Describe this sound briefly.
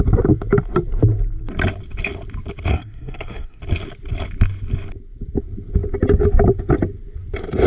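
River gravel and water being worked by hand while sampling bedrock cracks for alluvial gold.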